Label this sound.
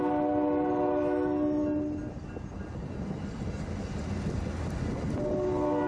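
train horn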